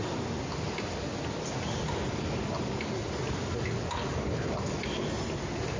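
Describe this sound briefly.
Slow, even clicking from a running steam mill engine.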